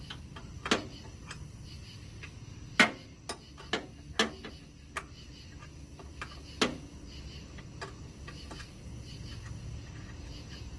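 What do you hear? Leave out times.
Hand wrench working bolts on a jet boat pump's steering and reverse-bucket linkage: about twenty irregular sharp metallic clicks and clinks of steel tools and fasteners.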